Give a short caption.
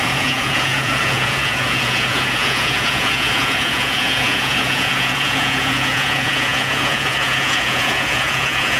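A Fiat 640 tractor's diesel engine driving a belt-driven wheat thresher through its PTO shaft, both running steadily under load.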